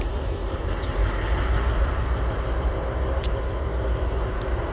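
Diesel switching locomotives pulling freight cars at low speed: a steady low engine rumble, with a sharp click about three and a half seconds in.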